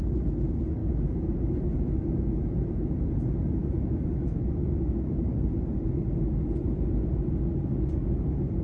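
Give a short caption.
Steady low rumble of a jet airliner in flight, engines and airflow heard from inside the passenger cabin.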